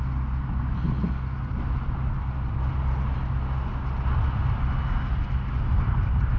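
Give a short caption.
Wind buffeting the microphone outdoors.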